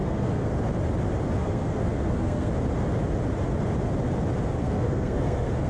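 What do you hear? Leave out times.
Piper Arrow light single-engine airplane's piston engine and propeller running steadily: a loud, unbroken low drone with no change in pitch or level.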